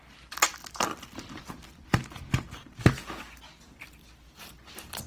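Clear putty slime with small bits mixed in being squeezed and pushed down into a clear tube by hand, giving crackling, squelchy handling noise. Several sharp knocks stand out, the loudest in quick succession a little past the middle.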